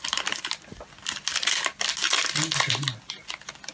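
Paper sachets of powdered vanilla crinkling as they are opened and shaken empty, a run of quick crackles that dies away near the end.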